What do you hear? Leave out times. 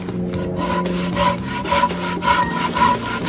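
Hand pruning saw with big, sharp teeth cutting through a log.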